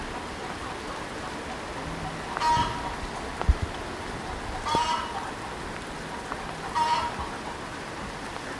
Walking Festival of Sound
13 October 2019
Ouseburn Farm sounds
North East England, England, United Kingdom